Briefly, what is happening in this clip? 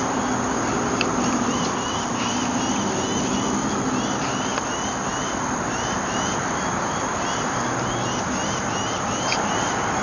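Insects calling.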